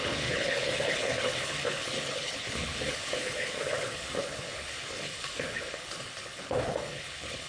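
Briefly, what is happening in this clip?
Grated carrot and garlic sizzling in oil in an aluminium pot, stirred with a wooden spoon.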